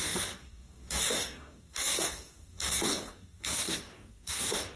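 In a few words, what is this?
hair trimmer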